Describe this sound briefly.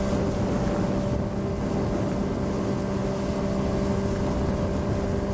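A motor vehicle's engine running steadily.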